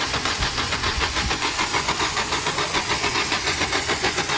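Starter motor cranking a Hyundai Verna four-cylinder common-rail diesel engine, which does not fire, in an even, rapid beat. The injector connections are opened and the engine is being turned over to bleed air out of the injectors.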